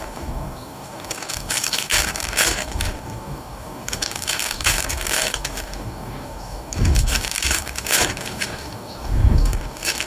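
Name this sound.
card pack wrapper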